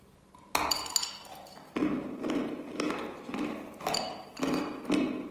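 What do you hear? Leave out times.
Dry chalk chunks being bitten and chewed: a sharp crunching snap with each bite.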